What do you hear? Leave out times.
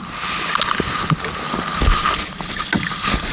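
Handling noise in a small fishing boat: irregular clicks and knocks from rod, reel and hull, with a few louder knocks, over a faint steady hum.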